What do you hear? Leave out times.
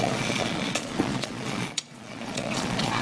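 A person chewing a mouthful of soft chestnut bread close to the microphone: wet mouth clicks and lip smacks come irregularly throughout. A steady low hum lies under it.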